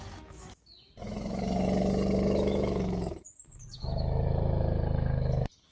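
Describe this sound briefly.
A run of animal calls.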